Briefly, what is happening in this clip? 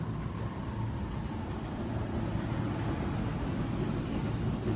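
Shonan-Shinjuku Line electric commuter train pulling out, its motor whine falling slowly in pitch as it moves off, over a steady rumble of wheels on rail.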